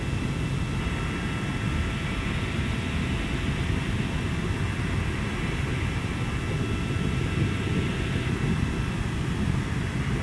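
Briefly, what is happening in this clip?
Steady low rumble of a Falcon 9 first stage's nine Merlin 1D engines firing during ascent, carried on the rocket's onboard camera audio, with faint steady high tones above it.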